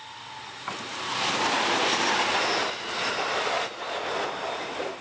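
JR Shikoku suburban electric train passing close by: its running noise swells about a second in, stays loud for about four seconds with two brief dips, then fades.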